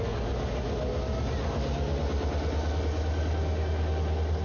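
EMD CF7 diesel-electric locomotive, with its 16-cylinder EMD 567 two-stroke diesel, pulling away with a deep pulsing engine note that grows stronger about two seconds in as it throttles up.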